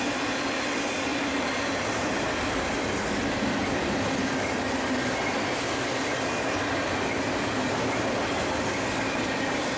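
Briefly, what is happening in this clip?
Double-stack intermodal freight cars of a BNSF train rolling past at speed: a steady, loud rumble and rattle of steel wheels on rail.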